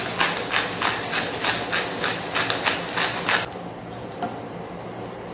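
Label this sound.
knife chopping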